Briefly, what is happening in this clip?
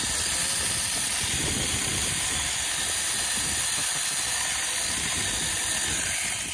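Saker 4-inch mini cordless electric chainsaw running steadily while cutting through a log, with a steady high whine.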